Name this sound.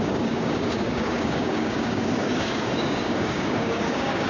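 subway train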